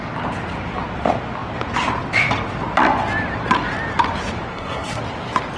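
Ball being struck with racquets and smacking off the concrete walls and floor of a racquetball court in a rally: about six sharp smacks, the loudest about two and a half seconds in.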